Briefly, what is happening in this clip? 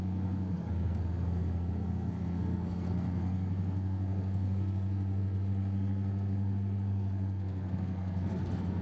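1957 Ford Thunderbird's Y-block V8 heard from inside the open cabin on the road, running steadily at low speed.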